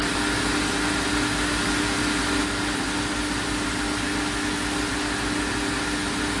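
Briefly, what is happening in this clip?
Electric-motor-driven sawdust wood crusher running steadily with its blower, a constant hum with several steady tones.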